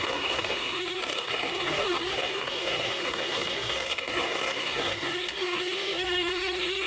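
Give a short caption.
Electric hand mixer running, its beaters whipping cocoa powder into whipped cream and condensed milk.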